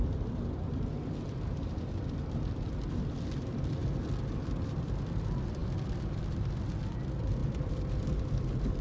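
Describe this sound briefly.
Small 2005 Toyota hatchback heard from inside the cabin while driving: engine and road noise.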